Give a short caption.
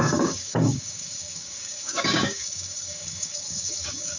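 Ground spice paste sautéing in hot oil in a non-stick frying pan: a steady light sizzle, with a spatula scraping and knocking against the pan in short separate strokes.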